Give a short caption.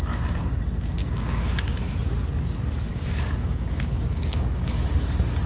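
A steady low rumble runs throughout, with soft scraping strokes of hands and a grooming comb working through a cat's fur.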